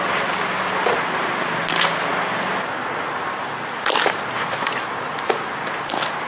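Baseball popping into a catcher's leather mitt with a sharp smack, loudest twice about four seconds apart, with several fainter sharp knocks in between, over a steady background hiss.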